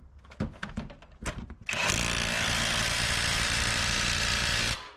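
Impact wrench running for about three seconds and stopping abruptly, driving the 19 mm bolt of the engine's torque mount home through a long socket extension. It is preceded by a few light clicks and knocks as the socket is fitted onto the bolt.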